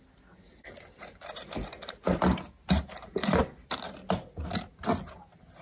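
Handling sounds of a plastic HO-scale boxcar kit: an uneven run of sharp clicks and knocks, starting about half a second in, as the glued body and underframe are squeezed together and the car is moved about on a wooden desk.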